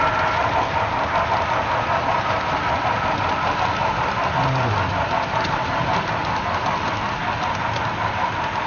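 Model freight train running along the layout's track: a steady rolling whir with faint scattered clicks from the wheels.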